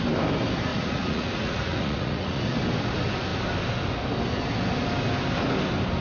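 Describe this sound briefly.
Wulftec WSML-150-B semi-automatic stretch wrapper running: its turntable rotates a pallet while the powered pre-stretch rollers feed film, a steady mechanical rumble.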